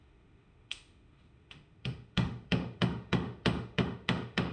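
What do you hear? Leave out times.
Hammer nailing a faux stone cladding panel to the wall.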